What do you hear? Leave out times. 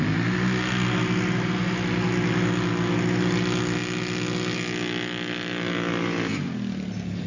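ATV engines launching at full throttle off a drag-race start.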